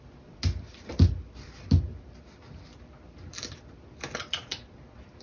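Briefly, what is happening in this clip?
Handling noises on a tabletop.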